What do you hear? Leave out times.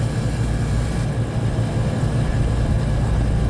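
Wind buffeting the camera's microphone: a steady low rumble, with a higher hiss coming and going.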